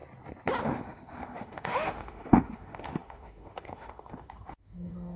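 Zipper of a soft fabric carrying pouch being pulled open, in short uneven scrapes with handling clicks, one sharp click about two seconds in. Near the end there is a steady low hum.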